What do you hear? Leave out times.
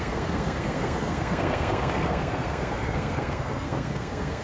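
Boat running fast on the water.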